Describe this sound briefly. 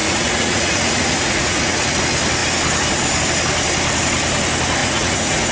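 Vertical band sawmill ripping lengthwise through a teak log: a steady machine drone under the even hiss of the blade cutting the wood.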